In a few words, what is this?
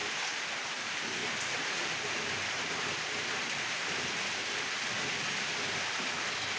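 rain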